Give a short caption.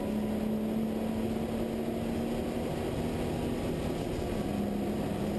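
MGB GT V8 race car's V8 engine heard from inside the cabin, running hard at high revs.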